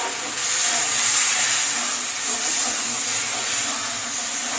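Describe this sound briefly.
Water sizzling as it hits hot roasted semolina and sugar in a metal pan.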